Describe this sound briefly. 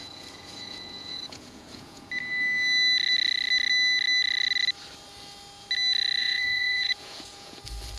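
Handheld metal-detecting pinpointer buzzing with a steady high tone as it is worked in the dug hole, signalling metal close by.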